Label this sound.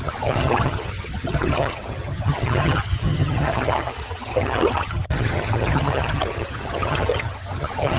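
wading footsteps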